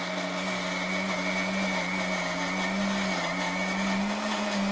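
Philips mixer grinder running, its steel jar blending sliced ripe nendran bananas into a thick paste without water. The motor starts abruptly just after the start and runs steadily with a low hum and a high whine above it.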